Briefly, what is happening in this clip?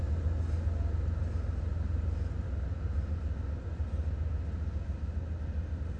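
Diesel-electric freight locomotives of a Norfolk Southern consist running past at close range, their engines making a deep, steady drone.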